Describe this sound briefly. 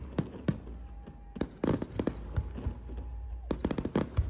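Aerial fireworks shells bursting overhead: a string of sharp bangs, some in quick clusters of several cracks and others single booms spaced between them.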